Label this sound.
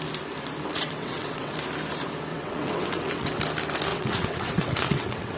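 clicking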